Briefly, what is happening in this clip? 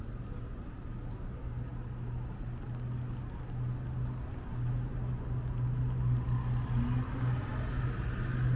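A motor vehicle passing on a wet city street.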